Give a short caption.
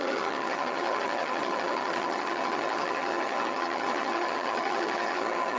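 Drill press running with an end mill in the chuck, milling steel tubing.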